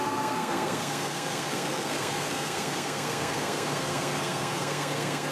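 Grain cart auger unloading shelled corn into a semi trailer: a steady rushing hiss of corn pouring from the spout over the even drone of the Case IH Quadtrac tractor's engine, with a faint steady whine.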